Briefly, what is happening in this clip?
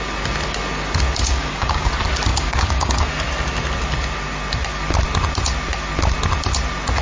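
Typing on a computer keyboard: scattered, irregular keystrokes over a faint steady hum.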